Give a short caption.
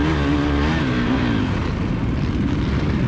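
A pack of motocross dirt bikes revving at the starting gate, engines rising in pitch as they hold the throttle.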